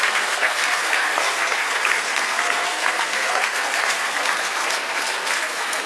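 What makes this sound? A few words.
applause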